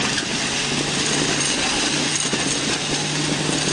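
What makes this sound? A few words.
roller slide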